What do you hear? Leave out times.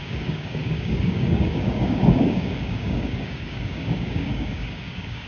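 A long roll of thunder.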